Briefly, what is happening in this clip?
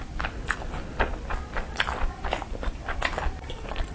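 Close-miked chewing and mouth sounds of a person eating curry-soaked rice and chicken by hand: a steady run of wet smacks and small clicks, with a few louder bites.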